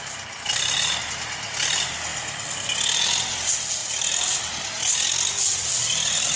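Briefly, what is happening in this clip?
Universal 650 tractor's diesel engine running as it works, its revs rising and falling.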